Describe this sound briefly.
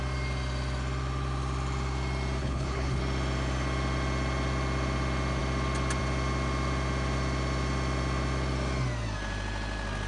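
Kubota M7040 tractor's four-cylinder diesel engine running steadily at raised speed.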